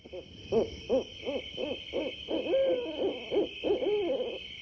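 Owl hooting in a quick series of short hoots that rise and fall in pitch, with one longer hoot in the middle, over a steady high chorus of crickets. The hooting stops shortly before the end.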